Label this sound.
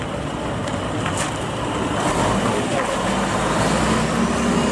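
fire truck siren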